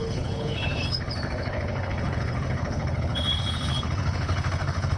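Busy street traffic: a steady low rumble of vehicles, with a short horn-like tone near the start and a brief high tone about three and a half seconds in.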